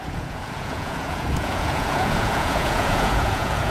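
A motorboat running close by: the 1991 Skipjack 26's Volvo 5.7 engine rumbling under the rushing wash of its hull and wake, with wind buffeting the microphone. The sound grows steadily louder.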